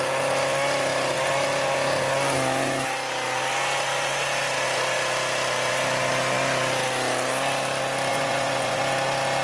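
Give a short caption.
Two-stroke gas chainsaw running steadily as it cuts into a pumpkin.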